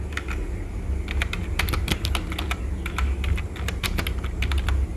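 Typing on a keyboard: irregular key clicks, a few a second, over a faint low hum.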